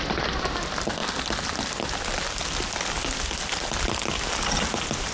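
Runners' footsteps on pavement: irregular sharp footfalls over a low steady rumble.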